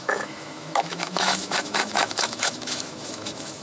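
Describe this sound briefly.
Black plastic motor-oil bottle handled in gloved hands.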